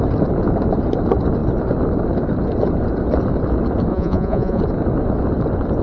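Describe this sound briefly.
Land Rover Discovery 2 driving along a dirt forest trail: a steady rumble of engine and tyres on the rough track.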